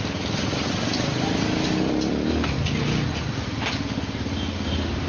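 Busy street noise: a steady low traffic rumble that swells about two seconds in, with a few sharp metal clinks of utensils at a dosa griddle.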